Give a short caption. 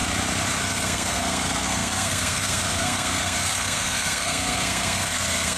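A small engine running steadily at a constant speed, with no change in pitch or load.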